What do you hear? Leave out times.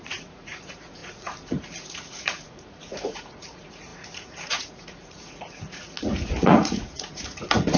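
Kittens playing and chasing on carpet: scattered soft thumps, taps and rustles of paws and small toys.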